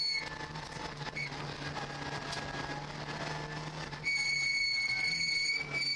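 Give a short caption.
Ford Fiesta race car's engine running, heard from inside the cabin during a lap, its note dropping and picking up again.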